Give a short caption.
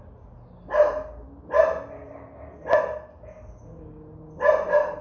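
A dog barking repeatedly, short sharp barks.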